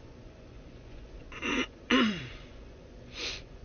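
A person sneezing once, a loud two-part "ah-choo" with the voice falling in pitch at the end, then a short breath about a second later.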